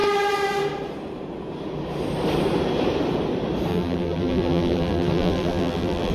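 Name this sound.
subway train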